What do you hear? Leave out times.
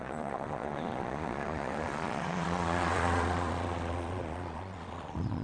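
A car driving past.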